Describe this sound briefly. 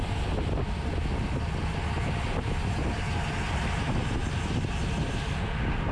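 Steady wind buffeting on a microphone carried on a road bicycle racing at speed, dense and rumbling, with no clear engine or voice.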